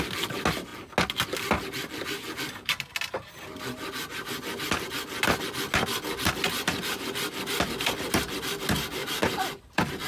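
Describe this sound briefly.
Machete work on green bamboo poles: many sharp, irregular knocks of the blade striking the bamboo over a steady scraping of metal on bamboo.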